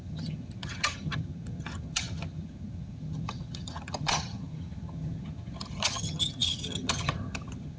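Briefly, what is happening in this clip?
Sharp plastic clicks and snaps from a multi-function pencil box as its pop-up pencil stand is pressed down and its compartments are shut. There are about fifteen irregular clicks over a low steady hum.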